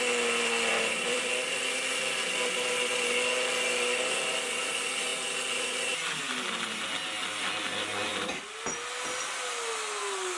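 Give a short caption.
Angle grinder with a thin cut-off disc cutting through 20 mm thick steel flat bar: a steady motor whine over a harsh grinding hiss.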